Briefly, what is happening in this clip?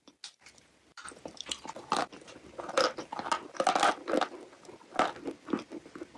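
Close-miked eating sounds: a long run of crunchy bites and chewing.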